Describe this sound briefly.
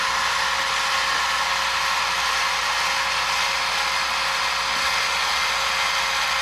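Sky-Watcher AZ-GTi alt-azimuth mount's motors slewing at full speed on an automatic GoTo during star alignment: a steady whine with several held tones.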